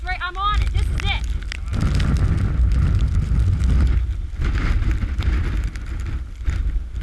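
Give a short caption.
Storm wind buffeting the microphone in a blizzard: a heavy, uneven low rumble.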